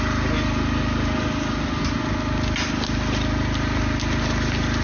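An engine running steadily at an even pitch, with two short sharp knocks a little past halfway.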